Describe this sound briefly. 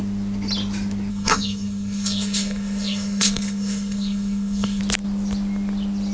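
Clicks, knocks and small squeaks from handling a vintage HMV record player's case and lid catch.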